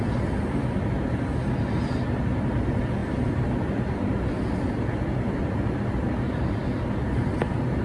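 Steady low background hum of room noise, with one faint click near the end.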